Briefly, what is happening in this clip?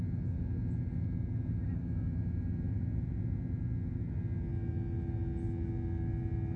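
Jet airliner cabin noise during the climb after takeoff: a steady, loud rumble of engines and airflow.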